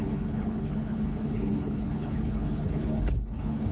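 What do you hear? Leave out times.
A motor vehicle's engine running steadily, heard from inside a car's cabin.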